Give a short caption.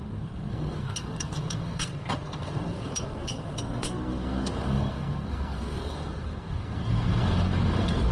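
Metal hand tools clicking and clinking against the valve springs and valve train of a Mitsubishi 4G15 cylinder head while a valve stem seal is pulled out with pliers.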